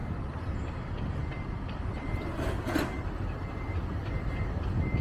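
Car driving through city streets: a steady low road and engine rumble, with a brief louder rush of noise about two and a half seconds in. A short high beep repeats a little faster than once a second, plainer near the end.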